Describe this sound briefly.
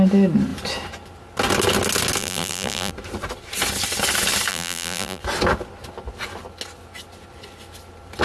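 A deck of tarot cards being riffle-shuffled by hand.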